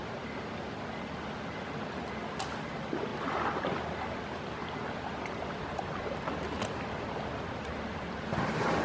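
River water washing steadily, with two louder bouts of splashing, about three seconds in and near the end, as an Asian elephant swims and surfaces. A few sharp clicks in between.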